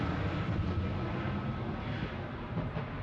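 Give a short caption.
Boeing 767 jet engines rumbling as the twinjet climbs away overhead, the noise slowly fading, with a few faint pops from the surging engine (compressor stalls).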